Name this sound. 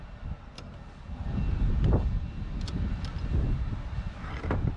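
blower motor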